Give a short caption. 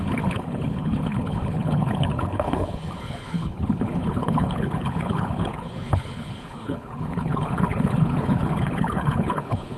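Underwater scuba breathing.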